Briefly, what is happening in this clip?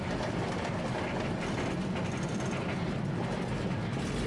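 Single-engine piston light aircraft's engine and propeller running steadily and loudly, a constant low engine note under heavy rushing noise.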